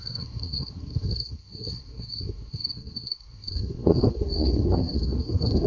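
A cricket chirping steadily, about three short high chirps a second, under wind rumbling on the microphone. The wind drops away a little past the middle and then picks up again.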